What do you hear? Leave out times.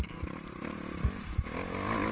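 Motocross bike engine heard from the rider's helmet, revving up and dropping back again and again as the rider accelerates, shifts and backs off around a dirt track.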